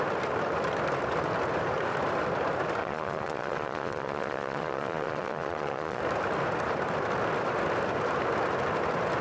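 Campfire and rain ambience: a steady rushing hiss with faint scattered crackles.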